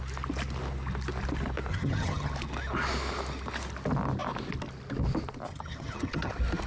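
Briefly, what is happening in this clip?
Water slapping and sloshing against a fishing kayak's hull, with scattered short knocks and clicks of gear against the boat.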